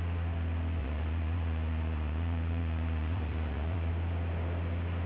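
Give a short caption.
Airboat's aircraft engine (a Lycoming) and propeller running at a steady cruise: a loud, unchanging low drone with a rushing noise over it.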